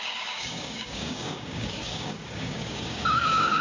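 Car engine and tyre noise, then a loud, wavering high-pitched tyre squeal starting about three seconds in.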